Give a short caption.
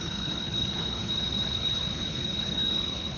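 Kawasaki T-4 jet trainer's turbofan engines running at taxi power as it rolls past: a steady high whine over a low rumble.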